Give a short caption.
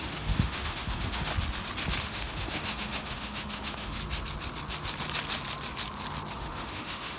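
A steady rushing hiss from the outdoor burner heating a cast iron Dutch oven, running turned down low.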